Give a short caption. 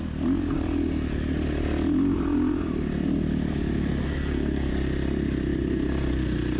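KTM dirt bike engine running steadily under load as the bike is ridden over sand dunes at about 40–50 km/h, its pitch rising and falling slightly with the throttle.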